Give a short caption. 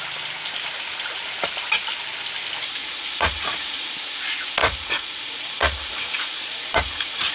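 Irregular sharp knocks on wood, singly and in quick pairs, over a steady faint hiss.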